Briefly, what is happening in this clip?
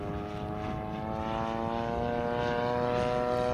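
Zenoah 80cc two-stroke twin petrol engine of a 1/5 scale radio-controlled Douglas Dauntless model plane in flight. Its steady propeller-driven note rises and falls in pitch and loudness several times as it flies.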